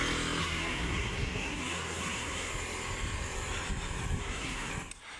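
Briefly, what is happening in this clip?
A motorcycle engine running steadily on the move, with wind rushing over the microphone.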